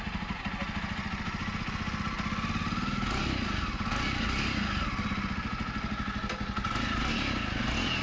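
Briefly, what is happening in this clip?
Stock Jawa Perak bobber with its single-cylinder DOHC engine and factory exhaust, riding and revving. Its pitch rises under throttle and falls back again and again.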